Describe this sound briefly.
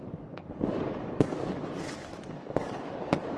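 Fireworks going off.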